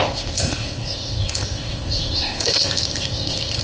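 Milk being poured from a glass into a stainless-steel mixer jar, with a few sharp clinks, the loudest about two-thirds of the way in, over a low steady hum.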